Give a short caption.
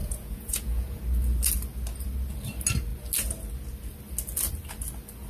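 Dried squid being torn apart by hand, with irregular crisp snaps and crackles as the dry strips split.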